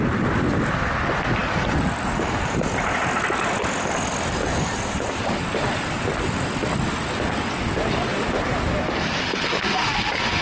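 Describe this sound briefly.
A vehicle passing on the road.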